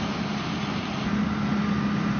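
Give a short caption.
Claas Lexion 7500 Terra Trac combine harvester running under load while threshing soybeans: a steady dense mix of engine and threshing machinery noise.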